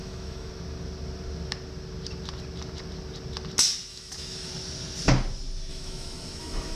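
Passenger door of an SGMm Sprinter electric train opening after its door-open button is pressed: a few light clicks, a sharp snap near the middle, then a loud thump as the door slides open. A steady hum from the train runs underneath.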